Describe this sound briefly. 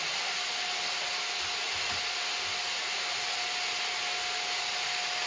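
Canister vacuum cleaner running steadily, a constant whine over the rush of suction, with a few soft knocks as it is worked over the floor.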